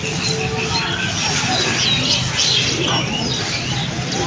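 Birds chirping in many short, high calls, over the soft swish of rice being rubbed by hand in water.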